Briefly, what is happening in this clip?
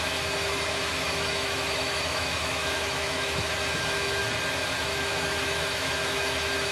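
Steady whirring machine noise: a constant hiss carrying a few unchanging whining tones, with no change in level.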